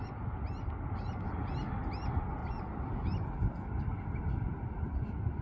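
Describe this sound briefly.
Freight train of autorack cars rolling away along the track, a steady rumble of wheels on rail.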